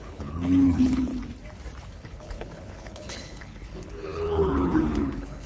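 Gyr heifers mooing: two low calls, one about half a second in and a longer one near the end, the first the louder.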